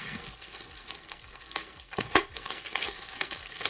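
Thin plastic wrapping crinkling and rustling as it is peeled off a cylindrical air-purifier filter, with a sharp knock a little over two seconds in.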